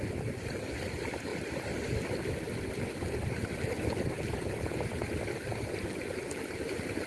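Small stream flowing steadily, an even rush of water.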